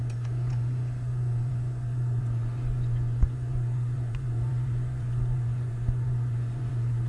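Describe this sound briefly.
A steady low hum, with a few faint metal clicks and taps scattered through it as small parts are handled inside a final drive gearbox housing.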